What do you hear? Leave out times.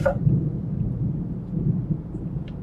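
Kitchen knife slicing red onion into thin strips on an end-grain wooden cutting board.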